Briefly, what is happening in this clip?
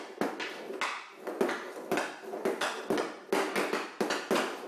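Hockey stick blade stickhandling a puck on plastic dryland flooring tiles: a rapid, continuous stream of clacks and clicks as the blade taps the puck and the tiles.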